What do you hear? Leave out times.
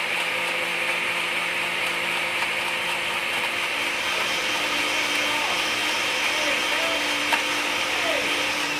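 Countertop blender running steadily as it blends a smoothie.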